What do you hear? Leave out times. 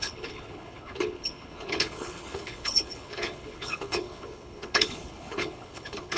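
Irregular clicks and light crackling from a whole chicken spit-roasting over glowing charcoal.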